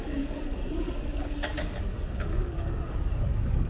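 City road traffic: a steady low rumble of passing cars, with a few faint clicks between one and a half and two and a half seconds in.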